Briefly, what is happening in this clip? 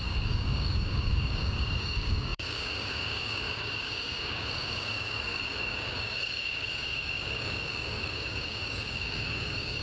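Jet engines of F-15C Eagle fighters at taxi power: a steady high-pitched whine over a low rumble.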